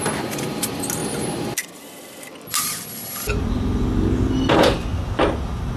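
Scattered metallic clinks and rattles of hand tools and loose metal parts on a Ford 5.0 V8's intake manifold as it is being unbolted, with a louder clank near the end and a quiet gap in the middle.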